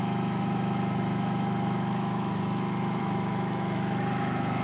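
Honda EU2000i inverter generator's small single-cylinder four-stroke engine running steadily at an even speed.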